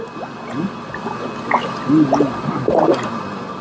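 Water dripping and splashing from a hand net of tilapia as it is lifted out of a fish tank and held over a bucket, with short wet splashes about two and three seconds in.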